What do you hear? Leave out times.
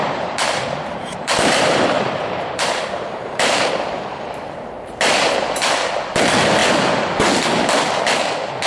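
Gunfire from several shooters' handguns and rifles.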